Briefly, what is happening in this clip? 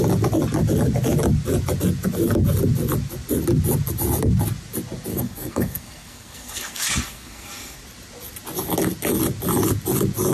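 Rubbing and scraping from a gloved hand working a wooden stick over a wet, paint-covered stretched canvas. It comes in two long stretches with a pause between.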